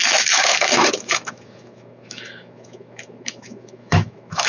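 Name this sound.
card pack wrapper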